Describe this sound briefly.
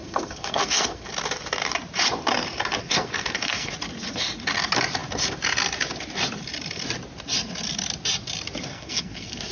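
Small scissors cutting a circle out of thin card: a long run of faint, irregular snips, with the card rustling as it is turned.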